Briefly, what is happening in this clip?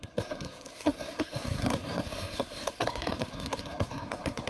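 Aerial fireworks going off in a finale barrage.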